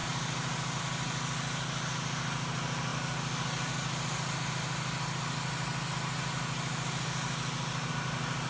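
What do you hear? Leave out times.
Pressure washer running steadily under load, with the hiss of its jet spraying against the log wall as stripper is washed off the wood.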